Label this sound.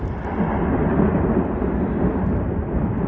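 volcano eruption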